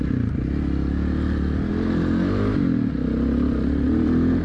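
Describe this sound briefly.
Motorcycle engine running as it is ridden over soft sand, its note shifting with the throttle, with some rattling from the bike.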